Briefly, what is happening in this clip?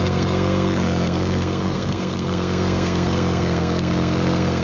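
Gas string trimmer engine running steadily at high speed while the line cuts weeds, its pitch sagging now and then under load.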